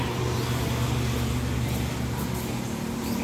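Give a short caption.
Passenger train's last coaches rolling past and pulling away: a steady low hum over the rumble of wheels on the track, easing off as the rear car recedes.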